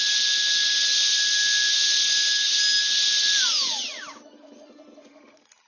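Makita compact router motor running at full speed with a steady high whine. About three and a half seconds in it is switched off, and its pitch falls as the motor and bit spin down to a stop.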